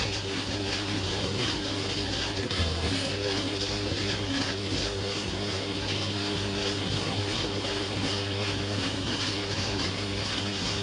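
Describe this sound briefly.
Jewellery casting machine running: a steady electric hum made of several held tones over a hiss.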